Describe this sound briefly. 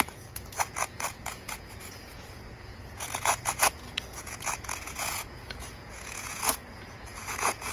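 A Helle Eggen knife with a Sandvik 12C27 stainless steel blade shaving curls down a stick of wood to make a feather stick: repeated short scraping strokes at an uneven pace, with brief pauses between runs.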